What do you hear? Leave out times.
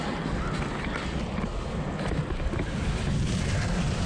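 Bicycle tyres rolling over a damp crushed-stone trail, with wind buffeting the microphone.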